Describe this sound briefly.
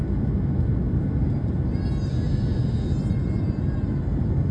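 Steady low rumble of cabin noise inside a Boeing 737-900 airliner on approach, from its engines and the airflow past the fuselage.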